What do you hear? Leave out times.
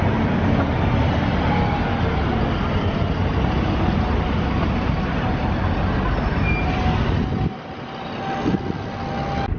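Road traffic on a busy city street, cars and buses passing close by.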